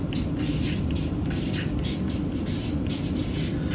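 Felt-tip marker writing on paper pinned to a wall, a quick, uneven run of short scratchy strokes as the letters of a word are drawn.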